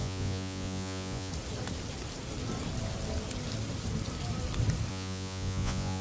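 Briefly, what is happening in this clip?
Steady rain with low rumbling thunder.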